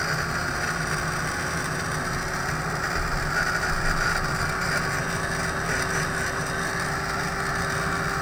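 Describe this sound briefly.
Handheld craft heat gun running steadily, its fan blowing hot air to melt away stray hot-glue strings.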